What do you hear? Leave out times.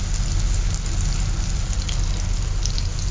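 Wheat-flour handvo batter frying in hot oil in a nonstick kadai: a steady sizzle with light crackling from the tempered mustard and sesame seeds around its edges.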